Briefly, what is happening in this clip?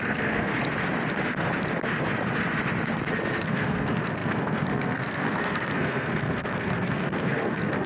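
A riding motorcycle with wind rushing over the microphone and a steady rush of road noise. Underneath, the Kawasaki KLE 250's single-cylinder engine runs at a steady speed, with a faint whine that drifts slightly in pitch.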